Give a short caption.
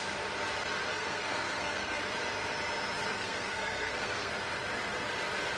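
Vacuum frying machine running: a steady mechanical din.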